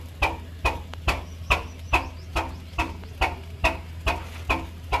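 Old 1989-model stationary engine running at a slow idle, firing in even single beats about two and a half times a second over a steady low hum.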